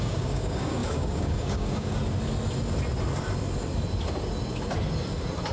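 Tower crane running, heard from inside the operator's cab: a loud steady mechanical rumble with scattered clicks and rattles. It cuts off suddenly just at the end.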